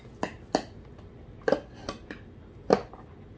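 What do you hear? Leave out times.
Metal spoons clinking and scraping against metal-lined children's bowls during a meal: a scatter of about ten light, irregular taps and clicks.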